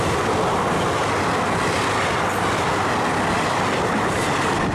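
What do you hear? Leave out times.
Indian Railways express train passing at speed.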